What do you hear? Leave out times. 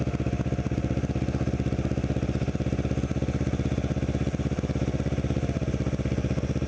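Kawasaki Ninja 650R's parallel-twin engine running at low revs on a slow ride, steady.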